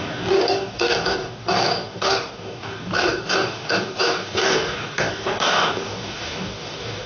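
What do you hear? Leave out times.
Large tailor's scissors trimming cloth.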